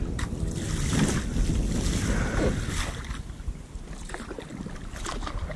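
Kayak paddle strokes: the blades dip and pull through calm water with light splashes and drips, over low wind noise on the microphone.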